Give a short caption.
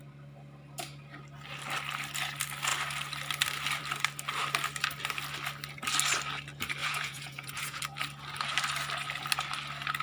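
Hands mixing raw fish pieces with coarse salt in a plastic basin, salting them for kasam.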